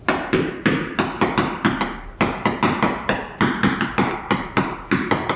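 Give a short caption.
Chalk writing on a chalkboard.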